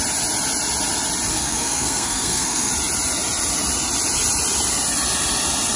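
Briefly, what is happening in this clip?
Steam locomotive hissing steam, a steady, unbroken hiss.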